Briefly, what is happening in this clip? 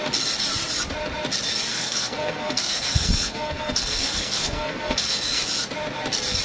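Epson LX-310 nine-pin dot-matrix printer running its built-in self-test printout.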